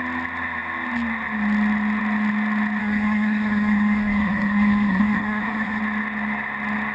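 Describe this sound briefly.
Mini jet boat's engine running steadily under way.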